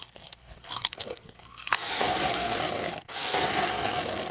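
Crunchy chewing of french fries. About two seconds in, it gives way to three long, loud slurps of a milkshake sucked through a straw, each a little over a second, with short breaks between.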